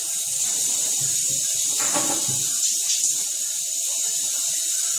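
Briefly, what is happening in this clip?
Steady hiss with scattered light taps and clicks of a ping pong ball and a cat's paws in an empty bathtub.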